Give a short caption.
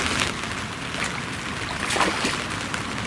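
Rain falling, a steady hiss with scattered sharp drops ticking close by.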